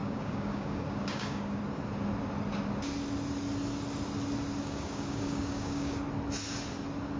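Car assembly-line factory noise: a steady machine hum that steps up in pitch about two and a half seconds in, over a constant rushing noise, with a few short hisses.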